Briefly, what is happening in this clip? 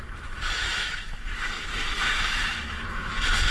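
Skis scraping and hissing over hard-packed piste snow at speed.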